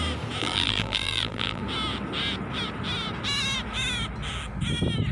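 Harsh, repeated distress calls of a small brown songbird held in the hand after being trapped, about two or three calls a second. Near the end, soft wing flaps as it struggles in the hand.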